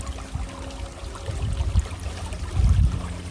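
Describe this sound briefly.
Shallow creek trickling over rocks and pebbles.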